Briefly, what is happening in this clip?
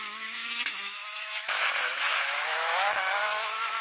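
Rally car engines revving hard through gear changes on a loose, muddy gravel stage, in several short passes edited back to back.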